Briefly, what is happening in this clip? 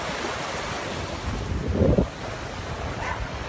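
Sea surf breaking and washing up a sandy beach, with wind buffeting the microphone.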